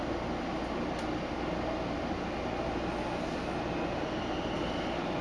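Washington Metro 3000-series subway car pulling out of a station, heard from inside the car: a steady rumble of motors and wheels on the rails.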